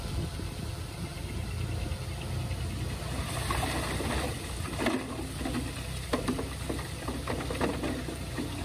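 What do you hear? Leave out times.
Komatsu D20P bulldozer's diesel engine running steadily.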